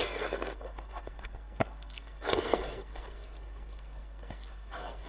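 Close-miked wet eating sounds: biting into and chewing soft pig brain coated in chili sauce. There are three louder wet bursts, at the start, about two seconds in, and near the end, with small clicks between them.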